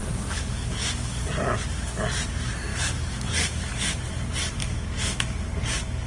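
A dog snorting and breathing hard through its nose in short, irregular bursts while it hangs from a tree branch gripped in its teeth.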